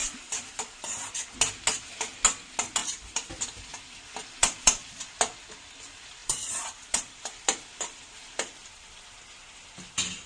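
Steel spoon scraping and knocking against a stainless steel pan as sliced onions are stirred while frying in oil, over a soft sizzle. The strokes come quick and irregular for about nine seconds, with one more near the end.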